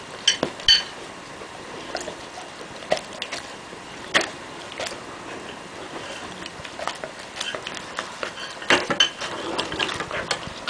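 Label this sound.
cutlery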